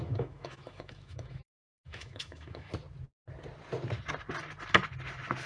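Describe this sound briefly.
Rustling, scraping and small clicks of handling at a desk, picked up by a video-call microphone. The sound cuts in and out abruptly several times.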